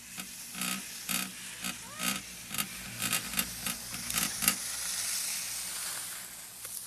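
Chairlift ride: a run of quick metallic-sounding knocks, about two a second for some four seconds, then a steady rushing hiss that fades near the end.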